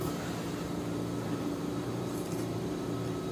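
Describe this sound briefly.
A steady mechanical hum with a few fixed tones, like a running room appliance.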